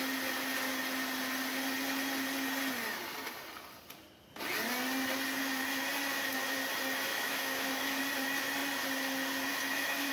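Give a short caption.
Countertop blender grinding tomatoes, green chillies and yogurt into a wet paste. It runs in about five bursts.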